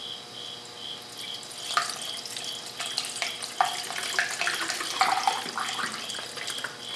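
Engine coolant poured from a plastic jug into a motorcycle's plastic coolant reservoir, gurgling and splashing unevenly, starting about one and a half seconds in.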